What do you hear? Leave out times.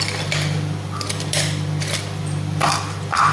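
Small objects being handled and set down on a wooden desk: scattered light clicks and knocks.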